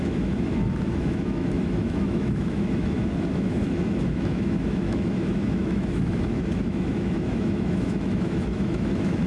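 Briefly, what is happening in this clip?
Cabin noise inside a Boeing 737-800 taxiing, its CFM56 engines at taxi idle: a steady low drone and rumble.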